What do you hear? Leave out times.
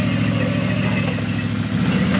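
Can-Am Outlander ATV engine running steadily at an even, low speed.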